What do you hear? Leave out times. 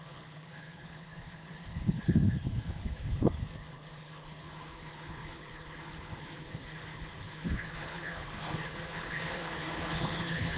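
Tricopter's three 900 kV brushless motors and 8-inch carbon-fibre propellers buzzing in flight.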